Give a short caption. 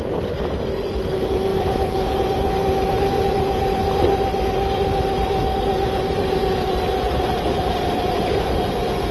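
1500 W electric bike's motor whining steadily under power, its pitch holding nearly level, over a rumble of wind on the microphone.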